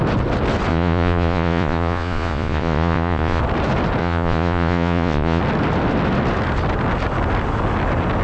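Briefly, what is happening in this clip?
Heavy wind noise buffeting the camera microphone on a moving motorcycle, a loud, steady rush with no letup.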